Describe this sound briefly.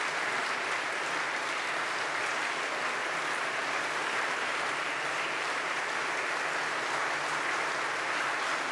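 Concert audience applauding after the final chord of a symphony: dense, steady clapping that keeps up without a break.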